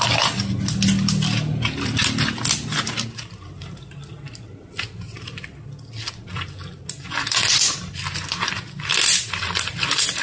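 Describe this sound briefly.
Clear slime being squished, stretched and pulled apart by hand, making sticky crackling and popping. The crackles come thick and fast for most of the stretch, pause.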